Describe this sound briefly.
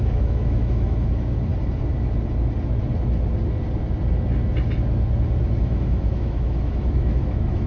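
Scania CN94UB Omnicity single-decker bus on the move, heard from inside the passenger saloon: a steady diesel drone and road rumble.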